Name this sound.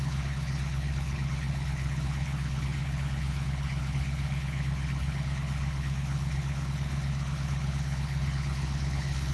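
truck engine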